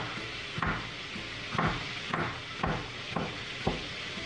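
Kitchen knife chopping a green bell pepper on a cutting board: about seven sharp knocks of the blade striking the board, irregularly spaced, stopping a little before the end.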